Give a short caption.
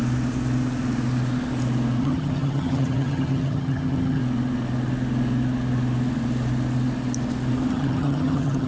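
Boat's outboard motor running at a steady speed, a constant low hum.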